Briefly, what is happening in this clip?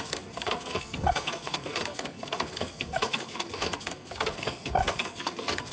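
Automatic disposable face-mask making machine running.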